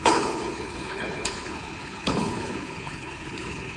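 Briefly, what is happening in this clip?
Badminton rackets striking a shuttlecock during a doubles rally.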